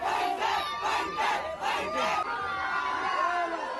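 A large crowd of fans shouting and chanting in rhythm, about two to three shouts a second, easing to a looser mix of voices about two and a half seconds in.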